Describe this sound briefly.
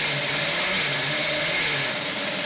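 Chinese 7x12 mini-lathe with a brushed motor running under cut while a high-speed-steel tool turns a large acetal (Delrin) workpiece: a loud steady hiss over a low motor hum whose pitch wavers up and down as the load changes.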